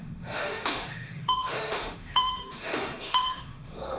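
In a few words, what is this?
breathing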